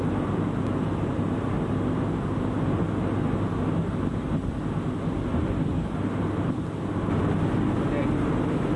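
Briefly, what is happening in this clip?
Steady drone inside a moving car's cabin: engine and road noise, with air rushing from an air-conditioning vent right beside the microphone.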